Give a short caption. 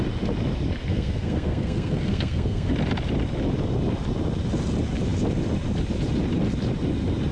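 Wind buffeting the microphone of a handlebar-mounted action camera on a mountain bike going fast, a steady rumble mixed with the tyres rolling over a dirt forest track. A few short rattles break through here and there.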